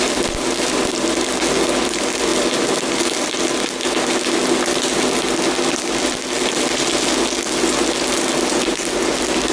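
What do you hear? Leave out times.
Dry-aged ribeye steak searing in a hot cast-iron skillet: a steady sizzle with frequent small pops and spits of fat.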